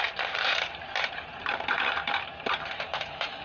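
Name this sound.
pebbles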